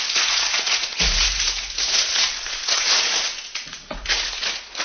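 Thin plastic wrapper being pulled off a roll of ready-rolled puff pastry and scrunched up by hand, crinkling irregularly, with a couple of low bumps.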